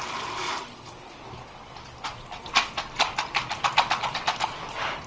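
Running tap water stops less than a second in. About two seconds in, a quick run of light, sharp clicks and taps follows, roughly five a second for about two and a half seconds.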